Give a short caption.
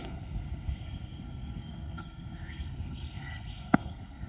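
Cricket ball impacts in net practice: about ten sharp cracks, spread irregularly, of leather ball on bat and on the concrete pitch. Crows cawing in the background.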